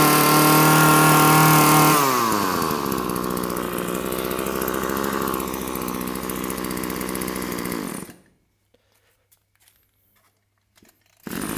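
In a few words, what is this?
brush cutter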